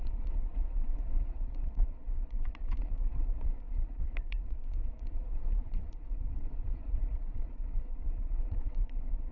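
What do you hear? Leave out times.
Bicycle riding on a concrete road shoulder beside car traffic: a steady, loud rumble of wind and road noise on the handlebar camera's microphone, with scattered small clicks and rattles from the bike over the pavement.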